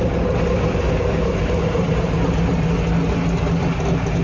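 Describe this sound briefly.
Classic muscle car and hot rod engines running at low speed as the cars roll slowly past one after another, a steady exhaust note with no revving.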